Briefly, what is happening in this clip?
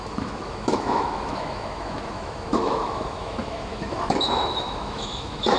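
Tennis rally.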